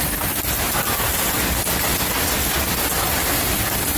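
Steady hiss of rain falling on concrete pavement.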